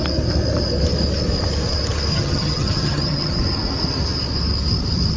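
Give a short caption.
Night insect ambience: crickets chirring in a steady high band, over a low rumble.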